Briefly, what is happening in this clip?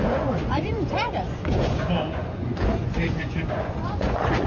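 Bowling alley noise.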